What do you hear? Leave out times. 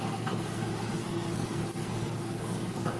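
Ginger strips frying in oil in a nonstick wok, stirred and pushed around with a wooden spatula, over a steady low mechanical hum.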